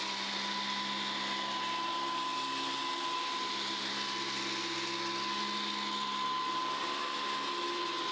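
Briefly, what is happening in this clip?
Hoover Commercial upright vacuum cleaner switched on with a click.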